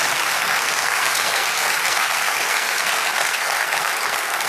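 Studio audience applauding, a dense steady clapping that starts to die down near the end.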